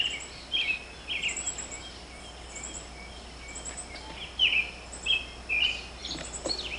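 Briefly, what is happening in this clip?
Small birds chirping and singing in short, quickly repeated phrases, with a few faint clicks in between.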